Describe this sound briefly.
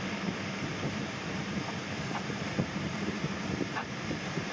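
Steady rush of airflow around the canopy inside the cockpit of a Schempp-Hirth Duo Discus two-seat glider in flight, with a few faint ticks.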